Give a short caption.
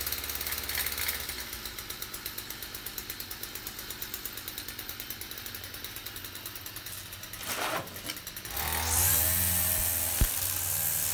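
A power tool running.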